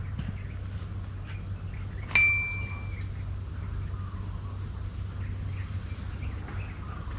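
A single sharp metallic ding about two seconds in that rings on for about a second, over a steady low hum and faint scattered chirps.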